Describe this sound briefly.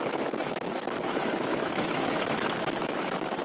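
English Electric Class 37 diesel locomotive D6700 hauling its train, heard from just behind it.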